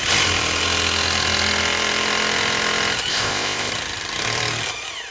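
Hammer drill boring into a wall, running steadily for about five seconds and then winding down near the end.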